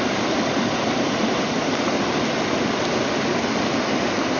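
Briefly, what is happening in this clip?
Creek water rushing steadily over a small cascade, an even, unchanging rush of water.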